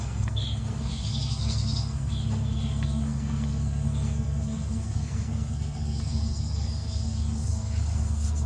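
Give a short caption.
Baya weavers chirping at their woven grass nest.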